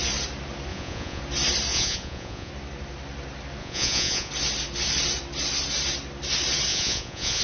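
Aerosol spray can hissing in short spurts: two separate spurts, then a quick run of six, roughly one every second or less.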